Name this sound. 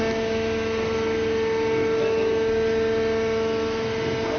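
hydraulic baler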